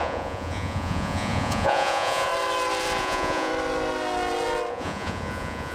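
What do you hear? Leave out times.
Horn on a pair of Norfolk Southern GE AC44C6M diesel locomotives sounding the grade-crossing signal: two long blasts, a short one and a final long one that slides down in pitch. After the horn the diesel engines rumble and the wheels clack over the rail joints.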